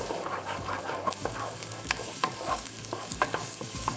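Diced red onion sizzling in olive oil in a non-stick frying pan on medium heat, stirred with a wooden spatula. A steady hiss with frequent sharp crackles and taps of the spatula against the pan.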